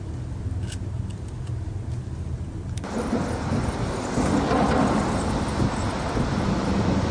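A low steady rumble, then an abrupt switch about three seconds in to road traffic noise, with a vehicle passing that swells to its loudest about four and a half seconds in.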